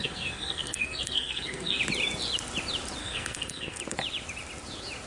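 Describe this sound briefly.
Sharp, scattered crackles and pops from pine sticks burning in a rocket stove, with a bird twittering faintly in quick, high chirps through most of the stretch.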